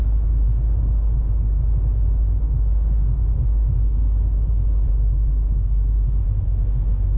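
Steady low rumble of a car driving along the road: engine and tyre noise at an even cruising pace.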